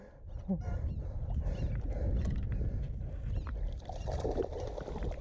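A hooked largemouth bass splashing in shallow, grassy water as it is reeled in to the bank, over a heavy low rumble on the microphone. The splashing grows louder about four seconds in as the fish reaches the surface near the angler.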